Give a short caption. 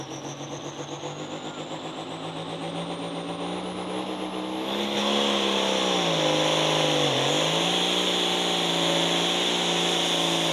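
Turbocharged pulling tractor engine making a pull.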